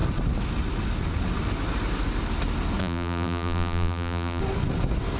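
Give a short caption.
Diesel engine of a slow single-carriage regional railcar running steadily, a low drone under even running noise from the moving train.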